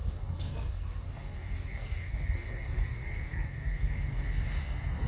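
Outdoor insect ambience: steady insect buzzing, with a thin, even insect tone joining about one and a half seconds in and holding almost to the end. There is one short click about half a second in, over a constant low rumble.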